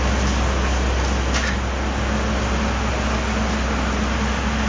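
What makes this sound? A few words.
machinery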